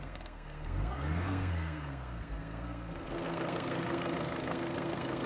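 An engine revs up and falls back. Then, about three seconds in, the Kia Sportage's 2.0-litre G4KD four-cylinder runs steadily with a knock, which the shop puts down to scored cylinders.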